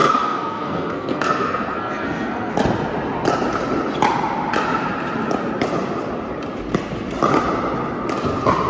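Pickleball rally: paddles striking the hard plastic ball, sharp pops coming irregularly about once a second, each with a ringing echo from the large hall.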